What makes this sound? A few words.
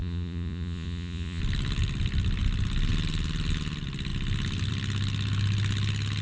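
race car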